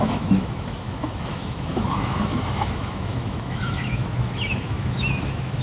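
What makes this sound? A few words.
bird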